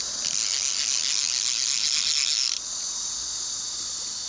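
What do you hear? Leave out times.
Fly reel's click-and-pawl drag ratcheting in bursts as line is pulled off: one short burst.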